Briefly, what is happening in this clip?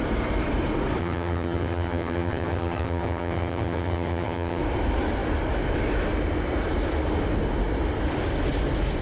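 A long freight train rolling past, its wagons rumbling and clattering steadily on the rails.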